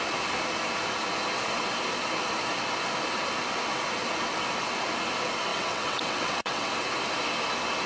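Electric motor and pump unit in the base cabinet of a printing machine, running steadily with an even hiss and faint hum. A few faint ticks come near the end.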